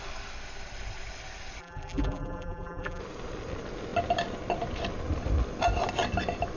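Oil sizzling softly under frying onion slices. Then a metal spoon clinks and scrapes against a saucepan and a plastic tub, with two short clusters of ringing clinks, about halfway through and again near three quarters.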